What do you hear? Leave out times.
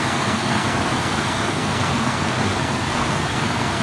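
Steady rush of white water pouring over a river surf wave and rapids.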